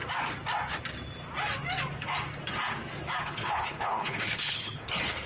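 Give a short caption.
A dog barking repeatedly, in short barks often two or three close together, over a steady low hum.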